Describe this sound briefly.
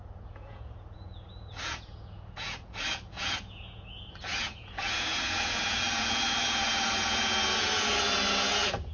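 Cordless drill driving screws into a wooden lumber frame: a few short trigger pulls.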